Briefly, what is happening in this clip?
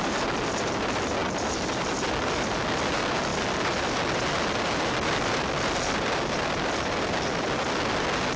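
A boat's engine running steadily under loud wind noise on the microphone, with no pauses or changes.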